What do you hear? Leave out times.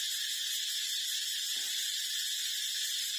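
A steady high-pitched hiss with a faint whine, unchanging in level and pitch.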